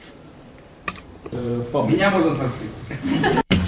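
Soft laughter and low voices away from the microphone, rising out of a quiet room about one and a half seconds in, after a couple of faint clicks.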